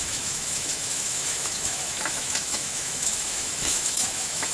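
Scattered light metallic clicks and ticks of a socket wrench working the 12 mm bolts of a small four-stroke generator engine's cylinder head as they are done up tight, with one sharper click about four seconds in, over a low steady hiss.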